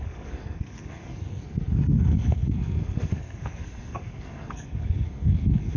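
A Bhagnari bull's hooves stepping and shuffling on dry dirt: two short spells of low thuds, about two seconds in and again near the end, with one sharper knock.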